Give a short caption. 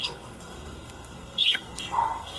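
Budgerigars chirping in short, scattered calls.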